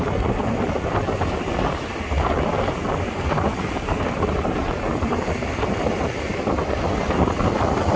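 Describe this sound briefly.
Wind rushing over the microphone of a moving motorcycle: a steady loud roar with the bike's engine and road traffic underneath.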